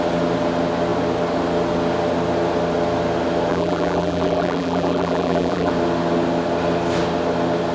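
Toyota Corolla's four-cylinder engine idling steadily with the hood open.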